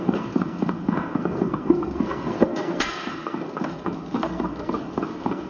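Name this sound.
robot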